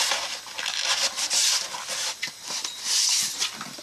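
Tools and their packaging handled by hand: rustling and rubbing of wrapping, with many small clicks and taps, and two louder swishes about one and a half and three seconds in.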